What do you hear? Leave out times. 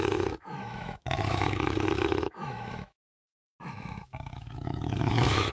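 Jaguar roaring over and over.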